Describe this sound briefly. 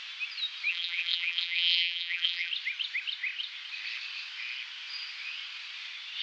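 Songbirds singing in chorus: rapid trills and repeated chirps run on throughout.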